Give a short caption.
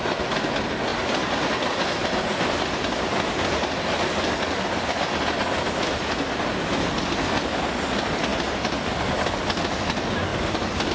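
A Canadian National freight train passing close by.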